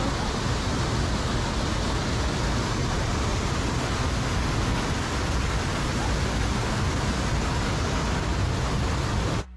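Waterfall rushing: a steady, even roar of falling water that cuts off just before the end.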